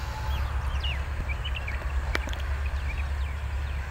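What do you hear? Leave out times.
Outdoor field ambience.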